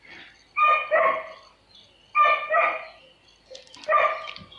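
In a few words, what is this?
dog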